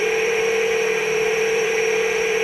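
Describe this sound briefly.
Radio-controlled scale model CAT hydraulic excavator running: a steady electric motor and pump whine that steps up and down in pitch and loudness as the boom, bucket and swing are worked. There are a couple of short clicks.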